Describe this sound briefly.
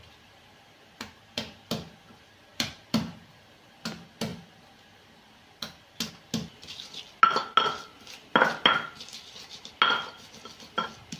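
Stone pestle pounding shallots, garlic and chilies in a volcanic-stone mortar (cobek and ulekan).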